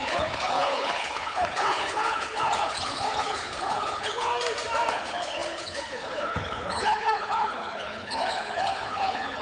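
Basketball dribbled on a hardwood gym court in live play, with the voices of players and spectators calling out throughout.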